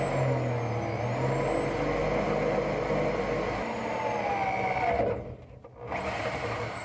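Cordless drill boring a pilot hole with a small bit into the school bus's steel frame. The motor runs under load for about five seconds, stops briefly, then runs again and winds down with a falling whine.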